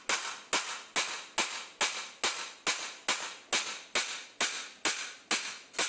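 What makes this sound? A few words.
hammer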